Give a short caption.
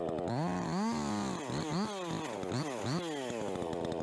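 Chainsaw engine running and being revved repeatedly.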